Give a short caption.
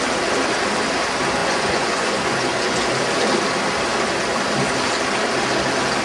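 Shallow, rocky river running over stones in small rapids: a steady, even rush of flowing water.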